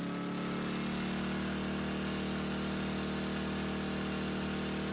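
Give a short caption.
Westinghouse iGen2500 inverter generator's small four-stroke engine running at high speed under a 1500-watt heat gun load, a steady loud engine note with the heat gun's blower hissing.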